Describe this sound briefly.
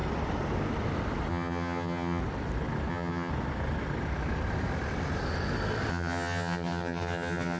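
Street traffic: cars and other vehicles driving past through an intersection, a steady roadway noise.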